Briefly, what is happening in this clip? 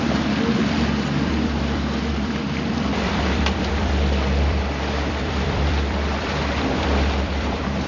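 Twin outboard motors running steadily under way, a constant low drone, with wind and the rush of the boat's wake over it.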